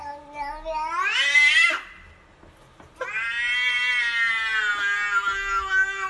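A domestic cat giving two long, drawn-out meows. The first is already going, rises in pitch and cuts off about two seconds in. The second starts about a second later and is held for about three seconds, slowly falling.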